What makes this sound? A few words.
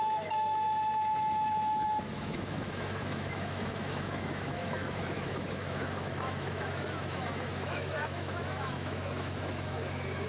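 train horn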